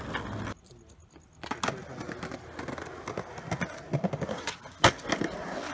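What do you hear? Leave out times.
Skateboard wheels rolling on pavement, with a series of sharp clacks from tail pops and board landings.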